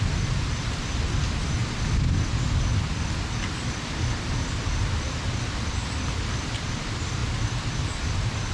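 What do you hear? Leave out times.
Steady rain, an even hiss.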